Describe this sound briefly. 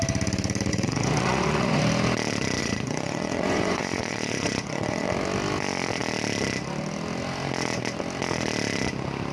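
Yamaha Fino 125 scooter's single-cylinder four-stroke engine starting and being revved in repeated throttle blips through a hollowed-out muffler, tuned for the loud "MP7 haring" exhaust note. The mechanic says the muffler joint's seal still leaks a little.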